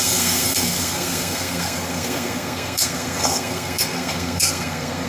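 Curry sizzling steadily in an aluminium kadai while a metal spatula stirs it, with three sharp taps of the spatula against the pan in the second half.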